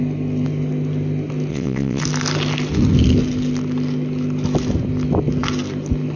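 Crunching bites into crispy breadcrumb-coated fried dough rolls, with chewing. The loudest crunch comes about two and a half seconds in, and a few smaller crackling crunches follow near the end, over a steady low hum.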